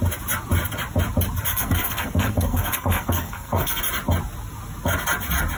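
Felt-tip marker writing on paper laid on a wooden table: a quick string of short, faint scratchy strokes with light taps as the tip lifts and lands.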